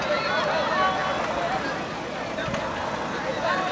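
Indistinct voices of players, coaches and spectators talking and calling out across an open football field, over a steady background hiss.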